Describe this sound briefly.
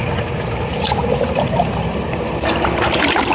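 Pool water splashing, sloshing and trickling around a robotic pool cleaner as it is lowered into the pool by hand, with a few sharp knocks early on the louder stretch.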